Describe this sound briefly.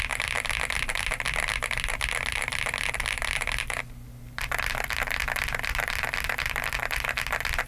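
Fast typing on a NuPhy GEM80 mechanical keyboard with a POM plate, silicone Bean (70) mounting, NuPhy Mint switches and MSA DS PBT keycaps: a dense run of key clacks.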